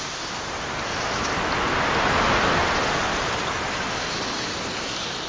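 A steady rush of falling water that swells to its loudest about two seconds in, then fades.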